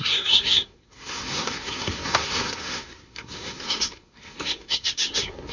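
Plastic bags and packets rustling and crinkling as they are rummaged through by hand, irregular, with a few short pauses.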